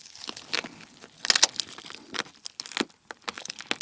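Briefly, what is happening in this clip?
Close-miked crunching, biting and chewing of crispy fried chicken coated in spicy cheese powder, with many irregular crackles from the crust.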